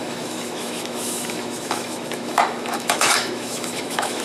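Cardboard packaging being handled: a small paperboard box is lifted out and opened, with one sharp tap a little past halfway and a few quick scrapes and clicks of paperboard just after.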